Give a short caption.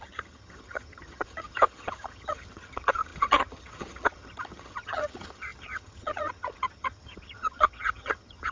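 A flock of young laying hens, largely Silver Laced Wyandottes, clucking and peeping in many short calls as they crowd in to peck berries from a hand, with a couple of sharp clicks.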